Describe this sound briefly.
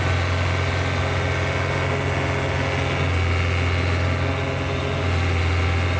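Combine harvester running steadily while it cuts and threshes standing oats: a loud low engine hum with a layer of steady whining tones from the working machinery.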